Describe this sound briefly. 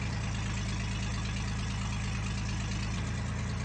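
1970s John Deere 310 backhoe's diesel engine running steadily while its hydraulics work the backhoe boom and bucket.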